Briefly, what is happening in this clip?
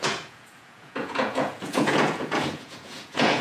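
Screwdriver working at the plastic corner light housing on a pickup's front corner: several short scrapes and clicks of metal on plastic.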